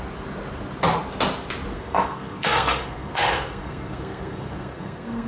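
Kitchen cabinet doors and things inside them being handled: about six sharp knocks and clicks in quick succession, the last the loudest, then quiet room tone.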